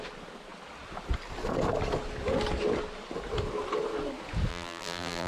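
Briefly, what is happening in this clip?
Electric dirt bike crossing a shallow rocky creek: water splashing and irregular knocks from the tyres on stones, with wind noise on the microphone.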